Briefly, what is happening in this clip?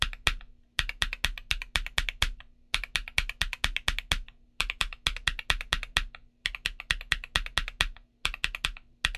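Typing on a stock Portico68 BL mechanical keyboard with MMD Princess Linear 53g linear switches and MT3-profile ABS keycaps.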